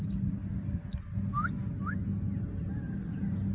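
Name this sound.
rooster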